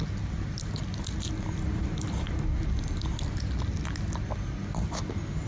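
A Pekingese dog chewing a biscuit: scattered small crunches and wet mouth clicks as it chews and licks its lips.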